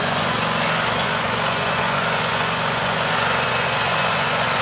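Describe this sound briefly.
John Deere 316 garden tractor's Onan B43 twin-cylinder engine running steadily under load while it drives a rear-mounted hydraulic rototiller through the soil.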